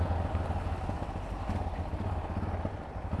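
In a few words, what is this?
motorcycle engine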